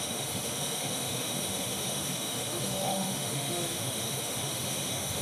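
Steady hiss of background noise, unchanging throughout.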